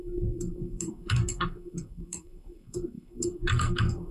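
Scattered clicks of a computer mouse as pattern pieces are selected and dragged in 3D garment software.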